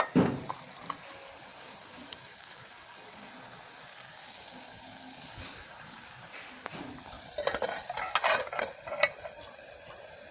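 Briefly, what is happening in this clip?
Meat sizzling on a wire grill over charcoal, a faint steady hiss.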